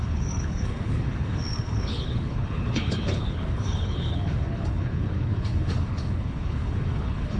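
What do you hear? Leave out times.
Street traffic running steadily with a low rumble, mixed with background voices.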